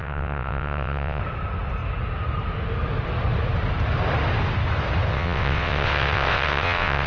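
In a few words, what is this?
jet engine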